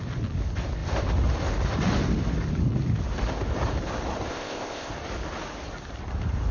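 Wind rushing and buffeting over a phone's microphone on a downhill ski run, with skis hissing and scraping over packed snow; a steady, uneven rush with a deep rumble underneath.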